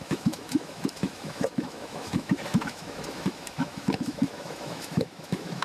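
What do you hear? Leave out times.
Mud pot bubbling.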